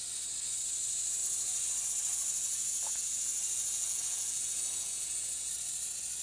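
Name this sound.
model bus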